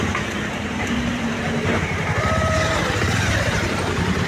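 Motor vehicle running in road traffic, a steady low engine rumble. Near the middle a short steady tone sounds for about half a second, and just after it comes a loud thump.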